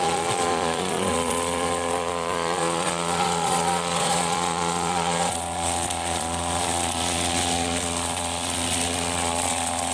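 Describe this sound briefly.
Backpack brush cutter's engine running steadily at high speed while cutting long grass, its pitch dipping briefly a couple of times.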